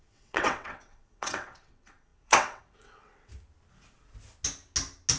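Casino chips clicking against each other as they are handled and stacked on a craps table: single sharp clacks about a second apart, the loudest near the middle, then three in quick succession near the end.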